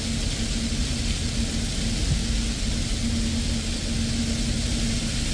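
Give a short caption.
Car driving on a rain-soaked road heard from inside the cabin: steady low road and engine rumble with a constant hum, and the hiss of tyres on wet pavement and rain.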